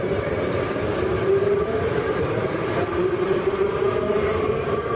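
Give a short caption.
Four-car Budd-built Baltimore Metro Subway train pulling out of an underground station: its traction motors whine, rising in pitch as it gathers speed, over a steady wheel and rail rumble.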